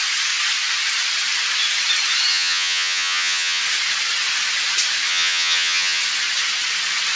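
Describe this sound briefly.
Steady summer rain falling on river water and riverside forest, an even hiss.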